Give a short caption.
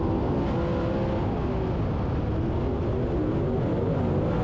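Dirt late model race car's V8 engine running at racing speed, its pitch rising and falling as the throttle comes on and off.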